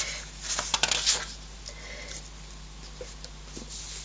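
Paper rustling and sliding as a sheet of grid paper and a book page are handled on a table, a few crisp strokes in the first second and a half, then only faint touches.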